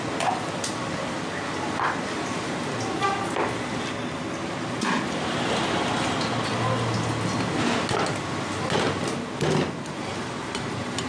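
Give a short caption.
Steel cleaver knocking and chopping on a wooden chopping block as a cooked mud crab is cut apart and its shell broken. The sharp knocks come irregularly, in clusters, over steady background noise.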